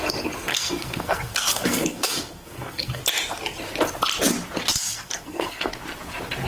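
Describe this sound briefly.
Eating by hand: wet chewing, lip-smacking and sucking on pieces of meat and fufu dipped in slimy ogbono soup, a dense run of small wet clicks.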